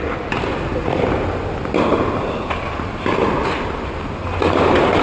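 Tennis balls struck by rackets and bouncing on an indoor court: about five sharp pops at uneven intervals, echoing in the hall, the loudest near the end.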